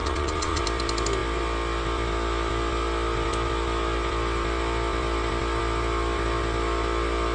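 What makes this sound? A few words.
machinery hum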